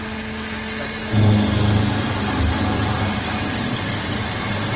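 CNC milling machine running: a steady motor hum that, about a second in, jumps to a louder, rougher machine noise, which then holds steady.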